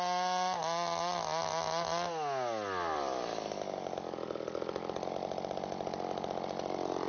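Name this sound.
chainsaw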